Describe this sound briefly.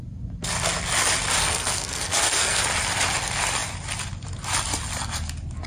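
Paper rustling and crinkling as card inserts, a folded paper sheet and till receipts are handled and unfolded, in two longer stretches.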